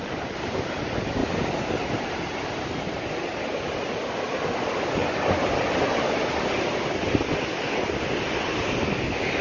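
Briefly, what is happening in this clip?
Ocean surf breaking on a beach with wind on the microphone.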